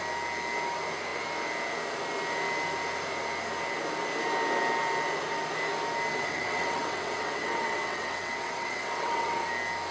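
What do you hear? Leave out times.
Restored early-1940s Royal Model 131 vacuum cleaner running steadily, its motor making a constant high whine over the rush of air.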